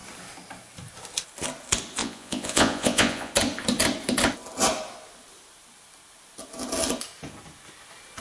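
Irregular clicks and light knocks of hand work on wooden stair parts. They run for about three seconds starting a second in, stop, then come back briefly near the end.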